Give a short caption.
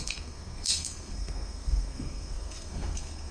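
Plastic Lego bricks clicking and clattering as they are handled and sorted, a few sharp clicks standing out.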